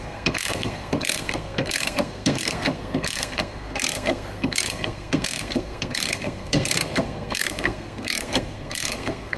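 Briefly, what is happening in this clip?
Hand socket ratchet clicking as it tightens the sway bar bushing mount bolts.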